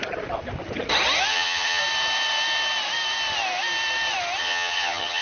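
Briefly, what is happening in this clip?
Cordless Milwaukee chainsaws cutting through logs: a high electric motor whine with chain noise. The pitch dips again and again as the chain bites into the wood and the motor slows under load.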